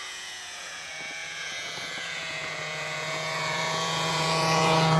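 Snowmobile engine running as it approaches, growing steadily louder and loudest near the end.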